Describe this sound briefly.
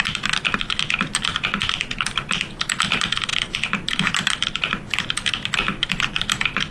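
Continuous fast typing on an OTD 356 mini mechanical keyboard with an aluminium plate, vintage Cherry MX Black linear switches on lubed 55 g springs and DCS-profile keycaps.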